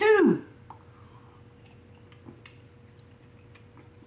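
A man's appreciative "mmm" hummed twice with falling pitch right at the start, then faint swallowing and small mouth and bottle clicks as he drinks from a plastic sports-drink bottle.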